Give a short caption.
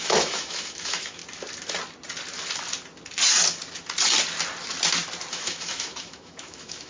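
Clear plastic binder sleeves rustling and crinkling as they are handled and filed into a ring binder, with sharp clicks and snaps now and then as the sheets go onto the binder's metal rings.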